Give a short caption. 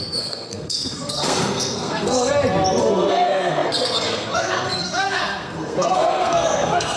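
Basketball game sounds in an echoing gym: the ball bouncing on the hardwood court and players' voices calling out.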